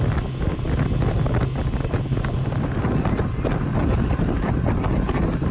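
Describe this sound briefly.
Wind buffeting the microphone over a steady, low engine rumble, unchanging throughout.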